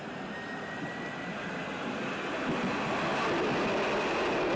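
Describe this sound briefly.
Nottingham Express Transit electric trams, an Alstom Citadis 302 among them, running past the platform: a steady rumble of wheels on rail that swells as one tram goes by, fades.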